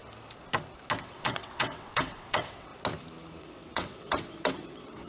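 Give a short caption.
Steady hammering on a log-pole gate frame.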